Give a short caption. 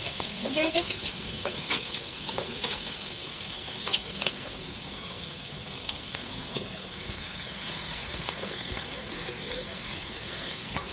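Chopped onions, tomatoes, garlic and ginger sizzling in oil and butter in a metal kadhai while a spatula stirs and scrapes them against the pan, being fried down until soft.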